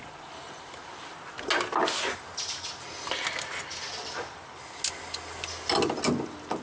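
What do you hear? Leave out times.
Metal wrenches clicking and clinking on the top nut of a rear coilover shock mount as it is tightened, with one wrench holding the nut in place.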